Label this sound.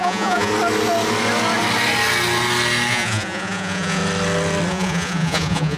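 race car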